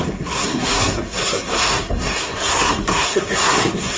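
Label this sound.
wood smoothing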